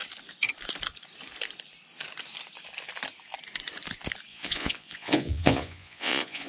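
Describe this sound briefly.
Scattered clicks and rustles of hands handling a smallmouth bass and working a soft-plastic crawfish lure out of its mouth.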